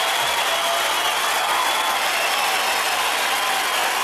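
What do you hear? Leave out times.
A steady rushing noise that starts abruptly and holds an even level, with faint high tones running through it.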